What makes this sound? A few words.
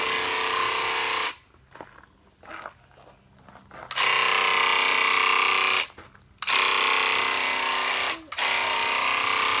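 paint sprayer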